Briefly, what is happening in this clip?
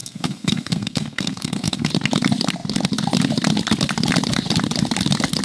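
Audience clapping.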